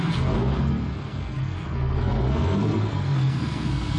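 5.9 L common-rail Cummins inline-six turbodiesel revved up from idle about half a second in, the engine note rising and falling, with a faint falling whistle near the end. It is running on freshly fitted injectors just after its fuel system was bled.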